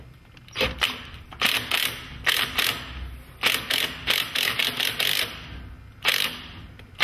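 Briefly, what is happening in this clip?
Hand ratchet wrench clicking as a socket drives a bolt into the garage door hardware bracket on the wooden jamb.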